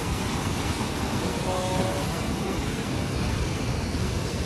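Ocean surf breaking and washing over a rocky reef shore: a steady rushing noise with a heavy low rumble.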